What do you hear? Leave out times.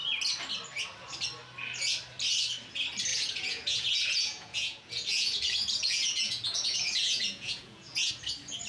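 Many caged lovebirds and other cage birds calling at once: a dense, unbroken, high-pitched chatter of short shrill calls.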